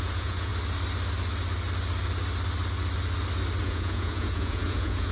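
Motorcycle engine idling steadily: a low, fast-pulsing rumble with a hiss over it.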